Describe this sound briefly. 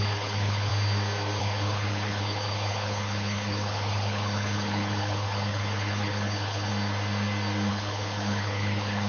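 Electric random orbital sander with dust extraction, running steadily while sanding primer on a car roof: a faint, steady low hum with a hiss, swelling and easing slightly as the pad is moved.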